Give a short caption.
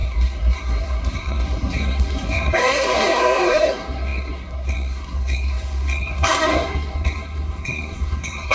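EMD GP50 diesel locomotives working a freight train: heavy engine rumble with wheel noise.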